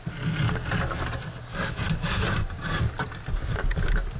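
Record-changer deck being set into its wooden cabinet: irregular knocks, scrapes and rubbing of the deck against the wood, with the loudest knock a little before halfway.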